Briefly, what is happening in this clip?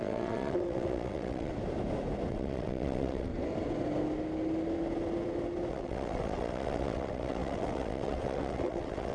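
Lamborghini Huracán's V10 engine pulling hard at speed on a racetrack, its pitch climbing through the revs several times over a heavy rush of wind on an outside-mounted microphone.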